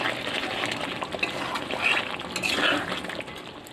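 A spatula stirring a thick, simmering chicken curry in a metal wok: wet stirring and bubbling, with louder strokes about two and three seconds in, fading near the end.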